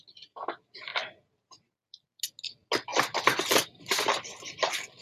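Handling noise as metal eyeglass frames are set down and the next ones picked up: a few light clicks and rustles, then a dense run of rustling and clicking over the last couple of seconds.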